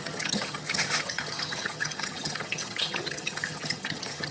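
Litter of young Labrador puppies eating softened kibble from a stainless steel feeding pan: faint, rapid, irregular smacking and chewing clicks.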